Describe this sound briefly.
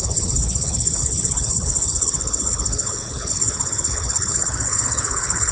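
Insects chirring: a faint, steady, high-pitched pulsing trill, over a low rumble on the microphone.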